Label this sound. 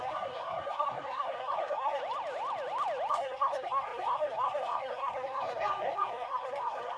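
police siren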